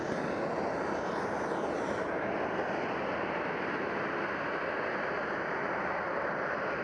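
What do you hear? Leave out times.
Jet engines of a Boeing 737-700 taxiing at low thrust, its CFM56-7B turbofans giving a steady loud rush.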